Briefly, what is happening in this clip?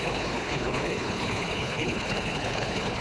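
Snowmobile engine running steadily at travelling speed, heard from the sled it is towing over snow.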